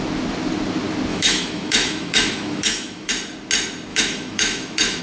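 Light, even blows of a cross-peen hammer's flat face on a hot steel bar lying on the anvil, starting about one and a half seconds in and going on at a little over two a second. These are finishing blows, spreading the bar's end into a fishtail taper.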